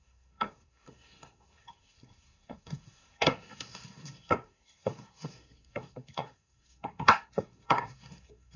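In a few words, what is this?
kitchen utensils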